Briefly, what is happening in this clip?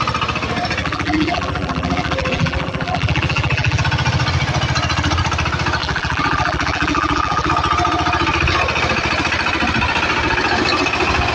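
Power tiller's single-cylinder diesel engine running steadily under load with a rapid knocking chug, its rotary blades churning a flooded paddy field into mud for rice transplanting.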